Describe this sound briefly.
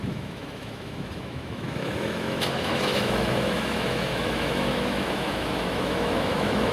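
Road traffic engines, a van and motorcycles among them, running and pulling away over a level crossing as its barriers lift, getting gradually louder.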